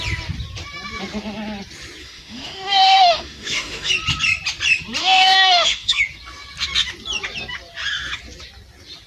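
Goats bleating: a shorter, wavering bleat early, then two loud, long bleats about three and five and a half seconds in. Birds chirp in the background.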